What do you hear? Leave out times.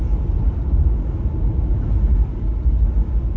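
Steady low rumble of road and engine noise heard inside the cabin of a car driving along a highway.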